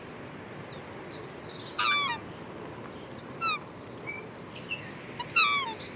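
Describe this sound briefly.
Black swans calling.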